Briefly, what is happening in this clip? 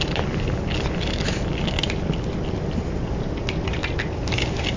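An adult cat and a kitten chewing dry biscuit: faint, irregular crisp crunches and clicks.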